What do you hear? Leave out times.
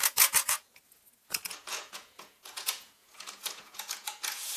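Small plastic and metal parts clicking and rattling as a featherboard is set into a router table's mitre track and locked down with washers and star knobs.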